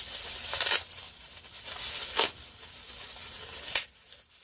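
Bubble wrap being unwrapped by hand, crinkling and rustling with a few sharper crackles, then dying away about four seconds in.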